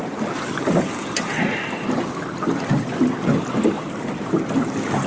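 Water lapping and splashing against a boat hull, with wind buffeting the microphone, and a single sharp click about a second in.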